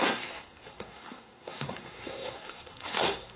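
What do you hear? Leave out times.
Cardboard shipping box being handled and its tuck-in lid pried open: rustling and scraping of cardboard with sharp clicks.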